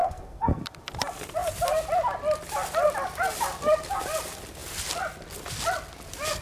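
A pack of beagles baying on a rabbit's trail: many short, overlapping yelping cries, busiest in the first half and thinning out toward the end.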